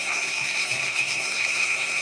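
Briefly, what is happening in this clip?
Metal lathe running and turning a part, a steady high-pitched whine over a light mechanical rattle.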